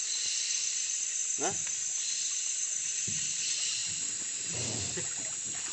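Steady high-pitched hiss of flooded rainforest ambience, with water moving around the men standing in it.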